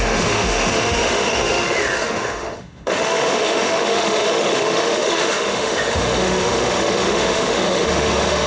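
Double-speed electric meat grinder's motor switched on, whining up to speed, running for about two seconds, then spinning down and stopping. It starts again at once at a higher pitch and runs steadily until it winds down near the end.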